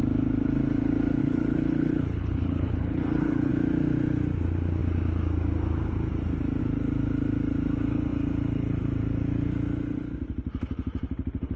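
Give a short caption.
Honda CRF300L's single-cylinder engine running on the move, its sound rising and falling with the throttle.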